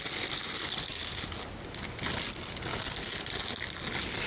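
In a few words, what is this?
plastic wrapper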